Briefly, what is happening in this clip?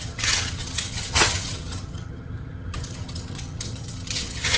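Foil wrappers of Panini football card packs being torn open and crinkled.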